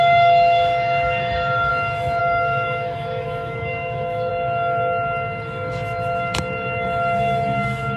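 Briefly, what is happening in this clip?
Outdoor tornado warning siren sounding a steady wail of several held notes.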